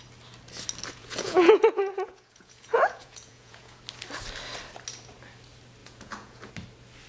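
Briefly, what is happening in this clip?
Squeaky red dog toy squeaking over and over.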